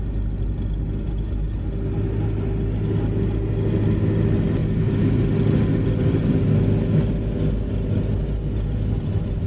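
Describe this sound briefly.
Van driving along a village road, heard from inside the cab: a steady low engine hum with road rumble from the tyres.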